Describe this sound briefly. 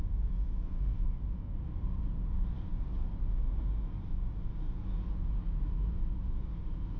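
BMW E46 320d's four-cylinder turbodiesel heard from inside the cabin while driving at a steady pace: a low, steady engine drone mixed with tyre and road noise.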